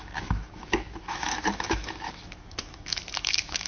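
Foil booster-pack wrapper crinkling and crackling as it is handled, a quick irregular run of rustles and clicks, with a couple of soft thumps on the table.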